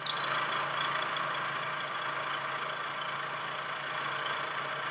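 Bridgeport milling machine spindle running with an end mill taking a 0.050-inch side cut as the Y-axis power feed drives the table, a steady mechanical hum of spindle, cutter and feed motor. A short high-pitched squeal comes about a third of a second in.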